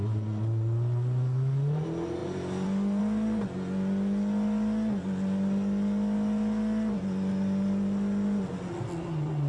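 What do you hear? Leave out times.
Crawford FL15 formula car's engine heard from the cockpit at speed on a track, revving up through the gears with a sudden pitch drop at each upshift.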